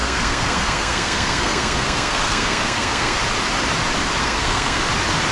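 Steady rush of fast-flowing river water: an even hiss with no breaks. A short bump about three and a half seconds in.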